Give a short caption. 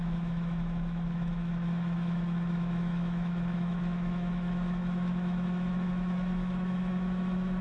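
Motorcycle engine running at a steady cruising speed, a loud, even drone that holds one pitch, over road noise.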